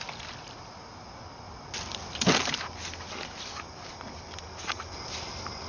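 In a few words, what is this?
footsteps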